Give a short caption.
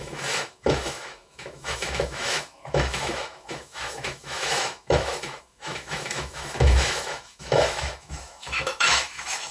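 Sourdough bread dough being kneaded by hand in a plastic bowl: an irregular run of dull thumps and knocks from hands and bowl.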